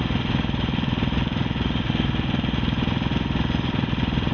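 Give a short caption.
Portable bandsaw sawmill's engine running loud and steady, with no change in pitch or level.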